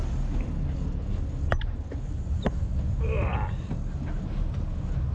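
Steady low rumble of wind on the microphone and the boat running at sea. Two sharp knocks come about a second apart as someone climbs the boat's metal tower ladder, and a short voice is heard near the middle.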